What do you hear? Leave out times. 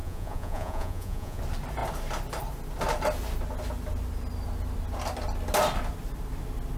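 Knocks and rattles from ratchet straps and their metal ratchet buckles being handled inside a truck's curtainsider trailer, over a steady low rumble.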